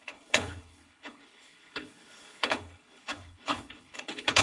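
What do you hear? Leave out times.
Irregular clicks, knocks and rubbing of a screwdriver and wires being worked inside the sheet-metal control compartment of an electric furnace, with a few duller thuds among them.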